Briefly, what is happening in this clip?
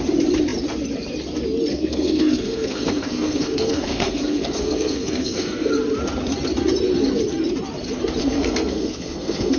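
Domestic pigeons cooing, many birds overlapping in a continuous low warbling murmur, with scattered short clicks.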